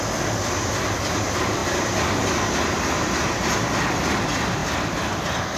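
Green Indian Railways diesel locomotive with a hood body and end radiator grille, its engine running as it moves past close by: a steady, deep engine drone.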